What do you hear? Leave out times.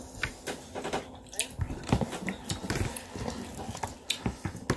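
A child eating noodles with a metal fork: chewing and mouth sounds broken by many irregular sharp clicks.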